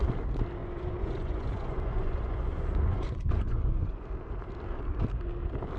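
Varla Eagle One 2.0 dual-motor electric scooter riding along rough asphalt: steady tyre rumble and wind on the microphone, with a faint steady hum from the hub motors coming and going.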